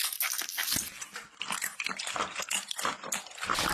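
Eating sounds of biting into and chewing octopus: a quick, irregular run of short clicks and snaps.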